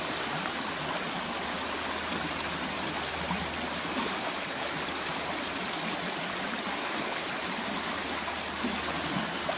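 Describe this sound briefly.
Small rocky stream flowing over stones in shallow cascades: a steady rush of water.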